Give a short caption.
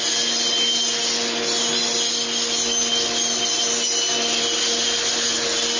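A grinding machine running steadily: a constant motor hum under the hiss and scrape of the grinding wheel working metal, with a faint wavering whine.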